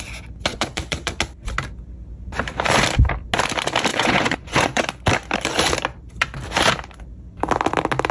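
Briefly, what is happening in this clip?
Crinkling, rustling and crackling of tape-covered paper as a handmade paper blind bag and paper squishy are handled and opened, in rapid runs of crackles and clicks broken by short pauses.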